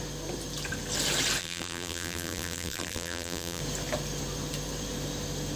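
Liquid poured from a small metal saucepan into a plastic bowl, in two spells: a longer splashing pour about a second in and a brief one about a second later.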